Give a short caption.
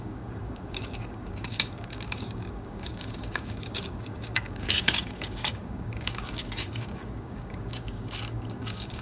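Hard plastic parts of a 1:24 die-cast model kit clicking, tapping and rubbing as they are handled and pressed together: the interior tub being fitted onto the chassis.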